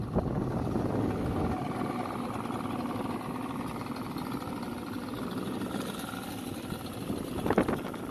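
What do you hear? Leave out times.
Boat motor running steadily under way.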